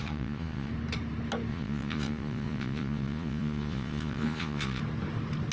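Irregular sharp metallic clicks and taps of pliers working the cotter pin and clevis pin out of a sailboat's forestay fitting at the masthead. Under them runs a steady low engine hum.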